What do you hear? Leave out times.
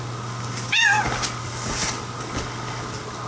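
Orange-and-white domestic cat crying up at a moth flying out of its reach: about ten short, sharp chirping meows, with two longer calls that waver up and down in pitch, the frustrated cries of a cat at prey it cannot get to.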